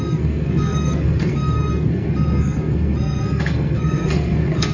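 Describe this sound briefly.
A heavy vehicle's reversing alarm beeping in a steady on-off rhythm over the continuous rumble of its running engine. Occasional sharp knocks sound through it.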